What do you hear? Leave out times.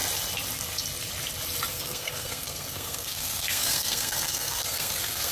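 Chilli-marinated pork ribs frying in hot oil in a steel wok.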